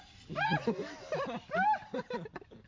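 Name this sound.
laughter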